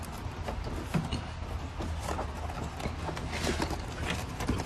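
Irregular light clicks and knocks of a replacement heater hose assembly, rubber hose with plastic snap-on ends, being handled and worked onto its fittings, over a steady low hum.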